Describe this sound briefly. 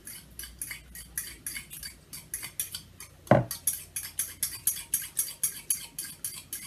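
Fork whisking beaten egg and milk in a ceramic bowl, the metal tines clinking rapidly and evenly against the bowl's sides, with a couple of louder knocks of fork on bowl.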